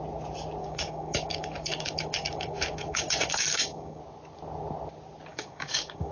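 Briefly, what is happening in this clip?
Small plastic cases clicking open and plastic beads rattling and pouring, in about six short bursts of clicks and clatter with lighter handling clicks between them.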